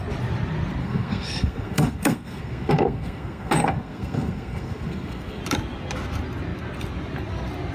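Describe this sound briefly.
A hammer strikes a metal chisel to knock out the bamboo wall between a row of drilled holes.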